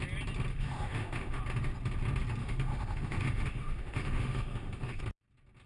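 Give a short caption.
Rally car engine running hard and tyres on loose gravel, heard from inside the cabin.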